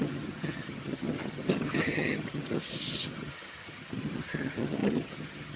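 Wind gusting over the microphone, rising and falling unevenly, with a brief hissing rustle about two and a half seconds in.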